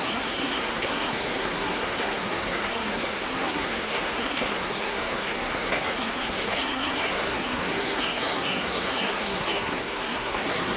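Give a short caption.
Waterfall pouring and splashing over rocks: a steady, even rush of falling water that does not change.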